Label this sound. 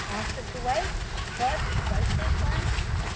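horse hooves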